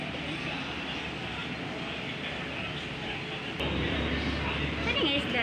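Steady background noise, with a low rumble setting in about three and a half seconds in and a brief voice near the end.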